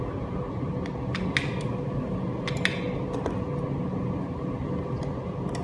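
Wireless light-switch kit clicking as its keys are pressed: sharp clicks in a cluster about one and a half seconds in, another near three seconds, and a few lighter clicks near the end, over a steady low hum.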